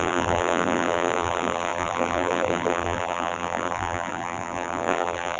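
Artificial waterfall running steadily: a constant rush of falling water.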